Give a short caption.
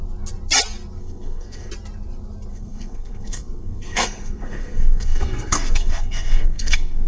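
Hands wrapping foam and tape around a foam sword's pommel.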